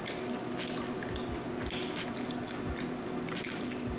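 Close-miked chewing of a mouthful of soft burrito: moist, squishy mouth sounds with irregular soft thuds, two or three a second.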